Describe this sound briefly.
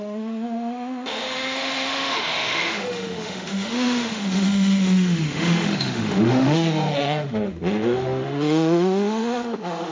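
A series of rally cars, among them a Citroën DS3 R5, a Citroën C2 and a Škoda Fabia, passing at speed one after another on a gravel stage. Their engines rev hard, with pitch climbing and dropping sharply through gear changes and throttle lifts, over the hiss of loose gravel and dirt thrown up by the tyres. The sound breaks off abruptly several times as one car gives way to the next.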